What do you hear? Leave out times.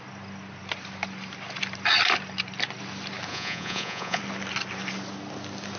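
Clicks and handling noise from a Hatsan air rifle being handled and readied.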